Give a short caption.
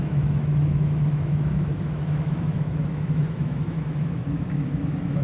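Steady low mechanical hum with no breaks, with faint noise above it.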